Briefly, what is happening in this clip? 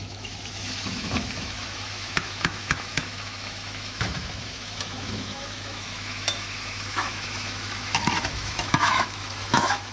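Food sizzling steadily in a hot pan.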